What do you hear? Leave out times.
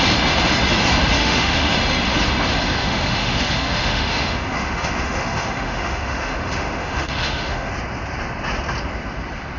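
TEM14 diesel locomotive hauling a short freight train past at speed, the engine and wheels on the rails growing louder as it approaches.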